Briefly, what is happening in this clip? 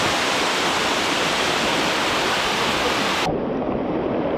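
Steady, loud rush of water from a mountain stream's waterfalls and cascades.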